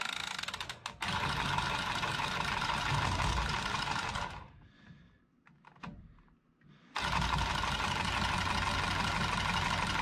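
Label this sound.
power tool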